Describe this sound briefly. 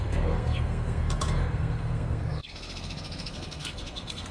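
Small birds chirping repeatedly, short high calls.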